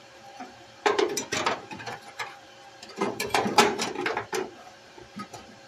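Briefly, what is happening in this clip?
Sheet-metal patch panel being handled and pressed into place by hand against a car's rear floor.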